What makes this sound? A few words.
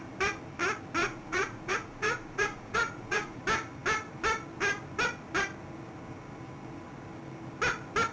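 cockatoo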